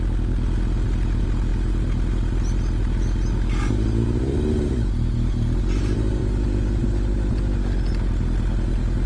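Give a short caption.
Kawasaki ZRX1100's inline-four engine running steadily at low revs as the motorcycle rides slowly up a steep road.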